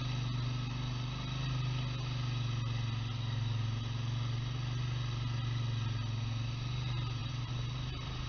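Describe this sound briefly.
ATV engine running steadily at low trail speed, a continuous low drone.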